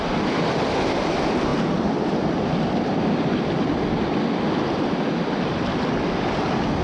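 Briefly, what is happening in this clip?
Ocean surf washing through the foamy shallows in a steady rush, with wind rumbling on the microphone.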